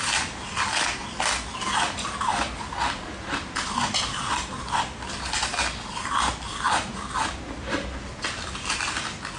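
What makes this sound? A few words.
ice eating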